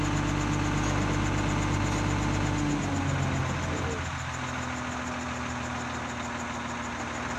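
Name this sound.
crane engine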